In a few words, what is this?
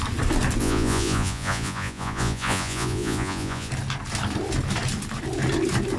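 pigeon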